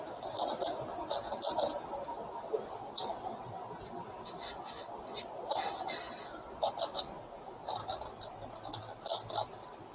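A plastic megaminx puzzle being turned by hand, its faces clicking and clacking in quick, irregular turns, with a few louder clacks scattered among softer ones.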